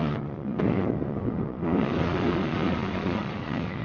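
Auto-rickshaw's small engine running steadily as the tuk-tuk drives through traffic, heard from the passenger seat, with cloth rustling over the microphone and two sharp clicks, one about half a second in and one near the end.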